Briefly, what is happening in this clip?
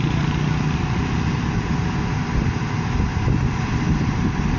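Diesel engine of a JCB 205 tracked excavator running under load as the machine works itself onto a lowbed trailer.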